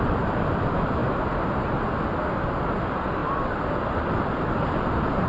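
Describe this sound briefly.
Steady wind and ocean surf noise, with a few faint, short bird calls.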